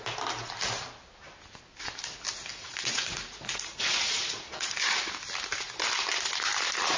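Trading-card pack wrapper being torn open and crinkled by hand. There are a few small crackles at first, then a dense run of crinkling from about two seconds in.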